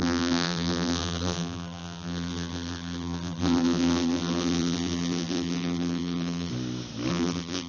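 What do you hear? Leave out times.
Dirt bike engine revving as it accelerates away over rough ground: the note rises and falls with the throttle.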